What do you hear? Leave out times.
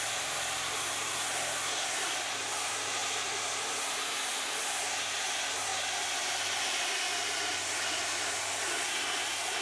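Greenworks Pro 2200 PSI electric pressure washer running steadily, its high-pressure jet spraying against vinyl siding, the pitch of the spray drifting slowly up and down as the wand moves.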